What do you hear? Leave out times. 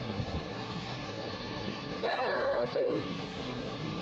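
Steady wash of ocean surf on a beach, mixed with wind.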